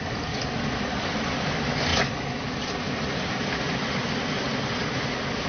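Model train running along the track: a diesel locomotive hauling a long rake of goods wagons, making a steady running noise with a few clicks. The sharpest clicks come at the start and about one and a half seconds in.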